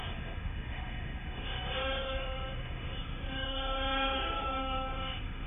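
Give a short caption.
Snowmobile engine running at high revs as the sled rides through powder.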